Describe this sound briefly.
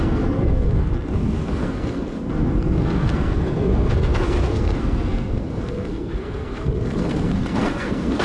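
Wind buffeting the microphone as a skier descends a groomed slope, a steady low rumble, with the hiss of skis sliding on packed snow. A few short sharp edge scrapes cut through.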